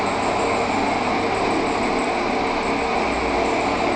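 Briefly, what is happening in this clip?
Electric single-disc concrete floor grinder running steadily with a 1500-grit resin pad, polishing a concrete floor: an even motor hum under the hiss of the pad grinding the concrete.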